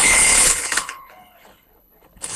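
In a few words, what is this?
impact wrench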